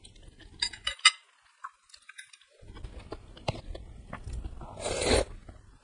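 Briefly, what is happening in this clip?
Close-miked eating sounds: chewing and slurping of thin noodles in spicy broth, with a handful of louder, sharper slurps and mouth noises scattered among quieter chewing.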